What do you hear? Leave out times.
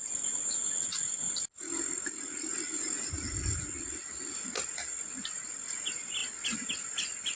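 Steady high-pitched insect chorus, cut off abruptly and restarting several times.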